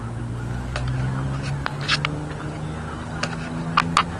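Corvette V8 running at low revs as the car rolls slowly past, a steady low engine note that rises slightly about a second in. Near the end come two sharp loud cracks about a fifth of a second apart.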